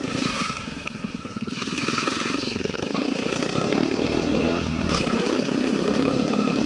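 An engine running steadily, its pitch stepping up or down a few times.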